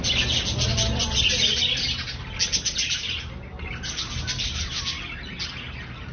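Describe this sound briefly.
A flock of budgerigars chattering and chirping in an aviary.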